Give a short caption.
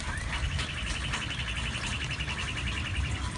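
Spring rain falling on a garden, with scattered drips ticking.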